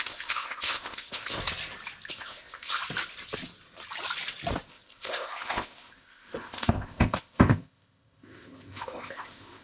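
Water splashing, sloshing and dripping as a just-landed cutthroat trout is handled over an ice-fishing hole, with irregular rustling and clicks and a few louder knocks about six and a half seconds in.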